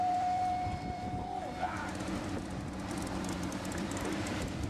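Boat engine running under way, with wind and water rushing along the hull. A steady high whistle-like tone sounds over it for about the first two seconds, then dips and cuts off.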